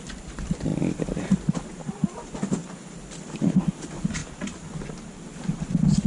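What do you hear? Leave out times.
Domestic chickens clucking now and then, among scattered knocks and low thumps.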